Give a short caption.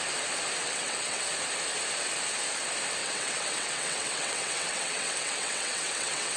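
Heavy rain hammering on a corrugated tin roof, a dense and steady wash of drops.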